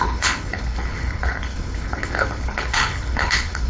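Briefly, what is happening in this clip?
A dog chewing on a mobile phone: irregular sharp clicks and crunches of teeth on the phone's casing, a few of them much louder than the rest.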